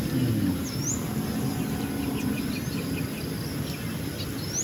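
Outdoor lakeside ambience: a steady low rumble with a few high bird chirps, two short rising chirps about a second in and near the end, and a brief run of quick ticks in the middle.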